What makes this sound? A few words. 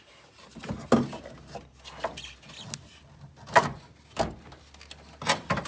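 cordless ratchet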